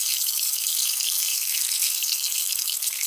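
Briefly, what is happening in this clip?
Water pumped through a compost heating loop running from its outlet in a steady splashing hiss.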